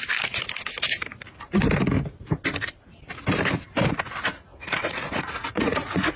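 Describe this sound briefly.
Plastic foil packaging bags crinkling and rustling as they are handled, with scrapes against cardboard and shelving, in short bursts broken by abrupt cuts.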